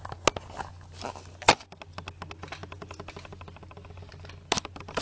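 Small objects handled close to the microphone: a few sharp knocks and a fast, even run of small clicks lasting about three seconds, over a steady low hum.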